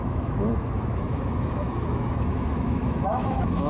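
City street traffic noise, a steady low rumble, with a brief high-pitched squeal of several tones lasting about a second, starting about a second in.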